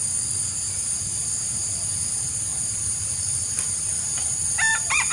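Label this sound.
chicken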